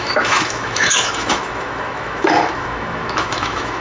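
Hand rummaging in a plastic bag of Simple Green cleaning solution: wet sloshing and plastic crinkling, heard as a few short separate handling sounds.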